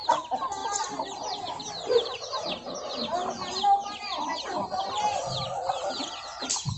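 Flock of hens and chicks feeding: many chicks peeping in a constant run of high, falling notes, with hens clucking beneath. Faint overall.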